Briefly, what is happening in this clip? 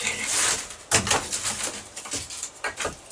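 Split firewood knocking and clattering as it is handled: a handful of sharp wooden knocks.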